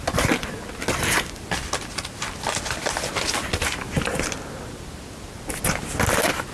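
Laserdisc jackets being handled and shuffled: cardboard sleeves sliding and rustling against each other in short, irregular scrapes, with a brief lull and then a louder flurry about five and a half seconds in.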